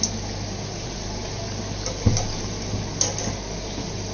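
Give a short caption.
Modaks deep-frying in hot oil in an aluminium kadhai.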